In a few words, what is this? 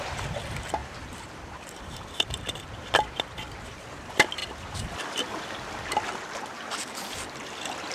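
hatchet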